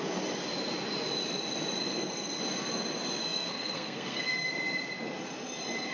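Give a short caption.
New York City subway 5 train arriving on the far track and slowing to a stop, its steel wheels squealing in several high tones over the rumble of the cars.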